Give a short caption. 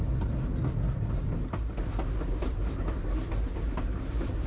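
Passenger train cars rolling along the track: a steady low rumble of steel wheels on rail with a running patter of clicks over the rail joints.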